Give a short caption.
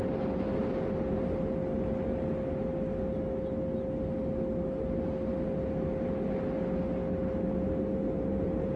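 Meditation 'frequency' track: a steady pure tone about an octave above middle C, held unchanged, over a dense low rumbling drone.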